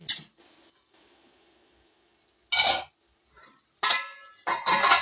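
Steel cookware clattering in a few short bursts as a stainless-steel lid is lifted off a curry pan and the pans are handled, the metal ringing briefly after some knocks.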